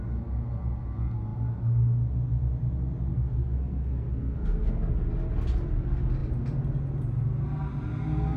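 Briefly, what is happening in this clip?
Steady low rumble inside a moving Awana Skyway gondola cabin as it rides the cable.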